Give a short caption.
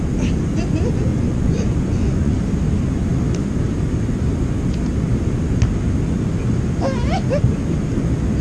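Steady low rumble of wind on the microphone, with faint distant voices now and then and a few sharp knocks.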